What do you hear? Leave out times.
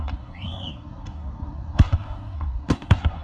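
Aerial fireworks shells bursting.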